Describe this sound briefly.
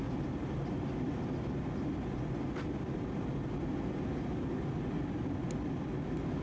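Steady low drone of an Airbus A320-232's IAE V2500 turbofan engines and the airflow, heard inside the cabin from a window seat beside the engine as the jet descends. It is even and unbroken, with most of its weight low down.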